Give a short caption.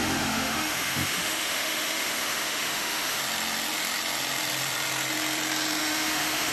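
Cordless jigsaw cutting a curve through plywood, held upside down beneath the sheet.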